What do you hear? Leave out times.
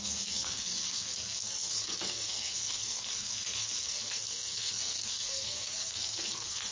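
Batter-coated potato vadas deep-frying in hot oil in a kadhai: a steady sizzle with many small scattered crackles.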